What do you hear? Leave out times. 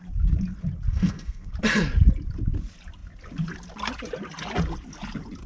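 Water sloshing and lapping against a small boat's hull in uneven splashes, with wind buffeting the microphone as an irregular low rumble.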